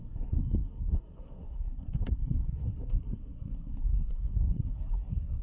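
Wind buffeting the microphone on a bass boat, a low rumble with scattered knocks and bumps from the boat, over a faint steady high whine.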